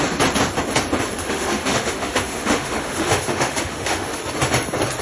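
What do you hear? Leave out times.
Large hailstones pelting down, a dense, irregular clatter of many impacts that keeps up without a break.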